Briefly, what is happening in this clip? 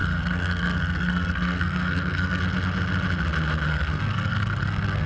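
Quadcopter drone's motors and propellers buzzing steadily, heard from the GoPro camera mounted on it; the pitch shifts slightly a couple of times as the throttle changes.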